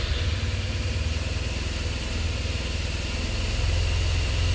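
Car engine idling steadily, heard from inside a 2010 Chevrolet Malibu.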